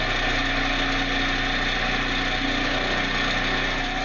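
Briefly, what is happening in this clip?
Wood lathe running steadily while a hand-held turning tool cuts a spinning HDPE plastic blank. The motor hums under a continuous scraping hiss from the tool.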